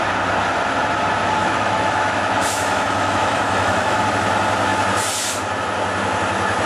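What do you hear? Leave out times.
GB Railfreight Class 66 diesel locomotive's EMD two-stroke V12 running steadily as it hauls hopper wagons close past.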